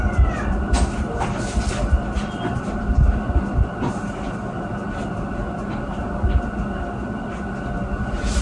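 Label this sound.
bird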